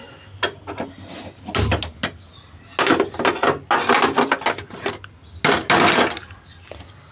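Knocks, clicks and metal scrapes from handling a gas stove and an aluminium pressure cooker. A low thump comes about one and a half seconds in, then clatter as the burner is lit, and a loud scrape about five and a half seconds in as the cooker is set down on the burner's metal pan supports.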